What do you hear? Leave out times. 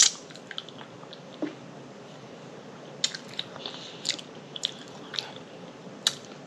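A person eating close to the microphone, with wet chewing and lip smacks.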